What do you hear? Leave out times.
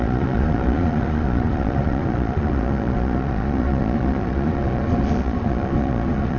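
Aircraft tug towing an Airbus A320.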